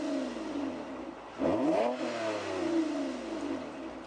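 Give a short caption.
2020 Toyota Camry TRD's 3.5-litre V6 revved through its TRD cat-back exhaust.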